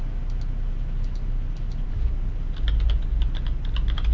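Typing on a computer keyboard: a few scattered key clicks, then a quick run of keystrokes from about three seconds in.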